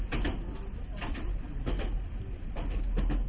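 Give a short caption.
Ichibata Electric Railway train running, heard from inside the car.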